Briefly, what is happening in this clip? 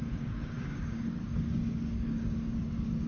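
Crickets chirping steadily in a high, even drone, over a faint, low, steady hum.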